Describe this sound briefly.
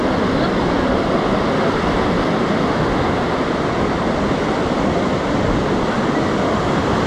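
Waves washing onto a sandy beach, a steady rush of surf.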